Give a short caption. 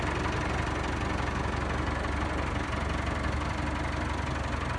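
Tractor engine idling steadily, a constant mechanical drone.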